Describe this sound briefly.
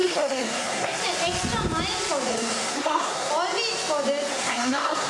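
A woman speaking steadily into a microphone through a public-address system, over a steady whirring background noise.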